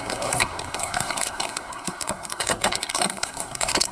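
Hard plastic door handle surround trim on a first-generation Mini R53 door card clicking and tapping as it is handled and pressed into place, with two sharper clicks close together about two-thirds of the way in.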